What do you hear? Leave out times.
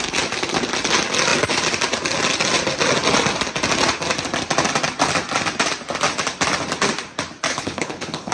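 A long string of firecrackers going off on the ground.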